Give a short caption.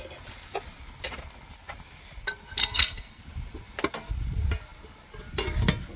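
A metal ladle clinking and scraping against an aluminium cooking pot of rice, with scattered light knocks.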